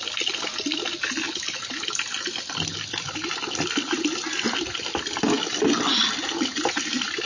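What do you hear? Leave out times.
Water running steadily from a pipe into a plastic basin, with a few sharp clinks of steel dishes being handled.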